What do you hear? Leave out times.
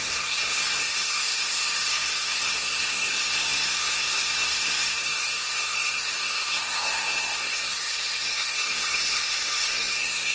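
Hydmech horizontal bandsaw with an MK Morse carbide-tipped blade cutting through heavy-wall steel mechanical tubing.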